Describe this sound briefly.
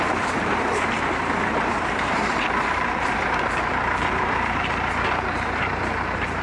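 A large vehicle's engine running steadily.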